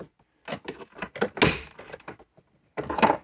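Plastic dash trim panel being pried off with a plastic trim tool: a series of light plastic clicks and one loud sharp snap about a second in as a retaining clip lets go, then another quick cluster of clicks near the end.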